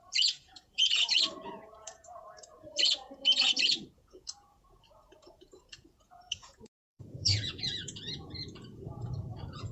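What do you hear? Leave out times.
Birds chirping in short, scattered bursts.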